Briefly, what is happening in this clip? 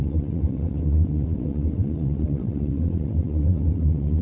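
Jet airliner cabin noise at a window seat over the wing: a steady deep rumble of engines and airflow, with a few faint clicks.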